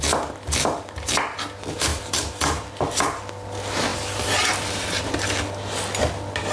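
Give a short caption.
Knife chopping a white onion on a wooden cutting board.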